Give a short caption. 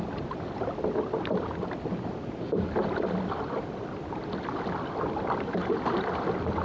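Choppy sea water splashing and lapping against a kayak's hull, with a few sharp knocks.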